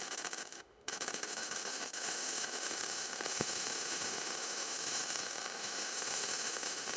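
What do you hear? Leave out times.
Gasless flux-cored MIG welding arc (E71T-GS wire, torch on the negative terminal) crackling steadily as a thick bead is run on 15 mm steel plate.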